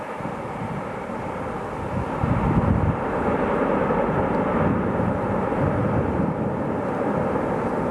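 Boeing 787-9 jet engines running during the landing roll just after touchdown, a broad rumble with a steady whine that grows louder about two seconds in.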